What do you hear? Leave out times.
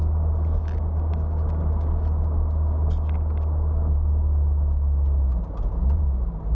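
Supercharged four-cylinder engine of a Lotus Exige S running at low revs while the car rolls slowly, heard from inside the cabin.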